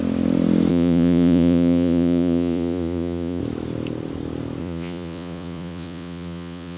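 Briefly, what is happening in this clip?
A motor engine drones steadily in the background.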